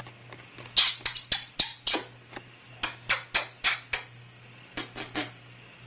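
Quick smacking kisses on a baby's cheek: three rapid runs of four or five kisses each, with short pauses between.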